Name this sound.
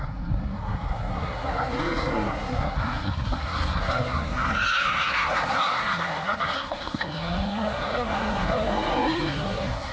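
car burnout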